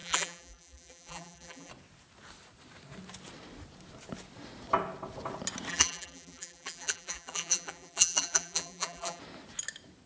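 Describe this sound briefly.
Steel wrench clinking and scraping against threaded steel hydraulic hose fittings as they are tightened, in short irregular clusters of sharp metallic clinks with pauses between.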